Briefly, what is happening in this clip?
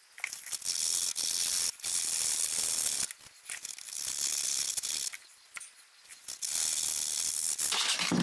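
Sandpaper rubbed in quick strokes over a carved wooden lure body.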